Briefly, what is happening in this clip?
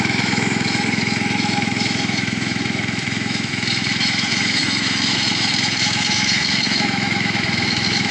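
Merry Tiller rotary mower's small engine running steadily while mowing grass.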